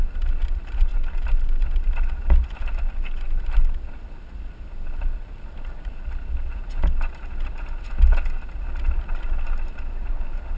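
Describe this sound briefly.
Mountain bike rolling down a loose, rocky dirt trail: tyres crunching over gravel with frequent knocks and rattles from the bike over rocks, under a heavy, gusty wind rumble on the microphone.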